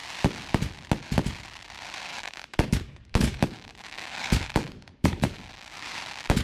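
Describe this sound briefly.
Ground-fired consumer fireworks going off in quick succession: launch thumps and bangs of bursting shells, close together.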